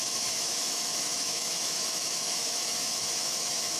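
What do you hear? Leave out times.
Large extrusion blow moulding machine running: a steady, unbroken whirring hiss with a faint steady tone underneath.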